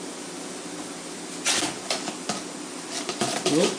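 Light clicks and taps of metal protractor parts being handled against a plastic tub: a cluster of them about two seconds in, and a few more near the end.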